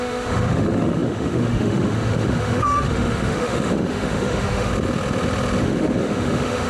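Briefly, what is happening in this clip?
John Deere 333G compact track loader's diesel engine idling steadily.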